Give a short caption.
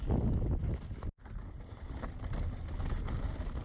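Mountain bike descending a loose dirt trail, heard from a camera riding on the bike: steady wind rumble on the microphone with many short knocks and rattles as it runs over rough ground.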